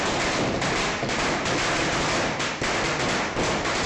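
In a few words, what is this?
firecracker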